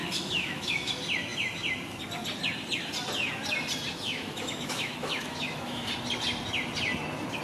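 Birds chirping: a quick, unbroken run of short chirps that slide down in pitch, several a second, with more than one bird calling over another.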